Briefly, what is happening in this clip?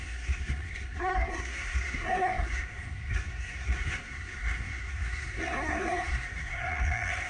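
Loaded freight train's covered wagons rolling past: a steady low rumble with wheel clicks over the rail joints.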